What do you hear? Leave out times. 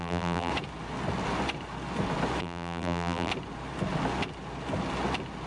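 Heavy rain on a car with the windshield wipers running fast, heard from inside the cabin.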